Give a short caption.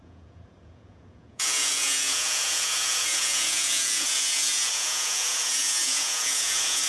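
Loud scraping and rasping from metalwork on a thin steel can.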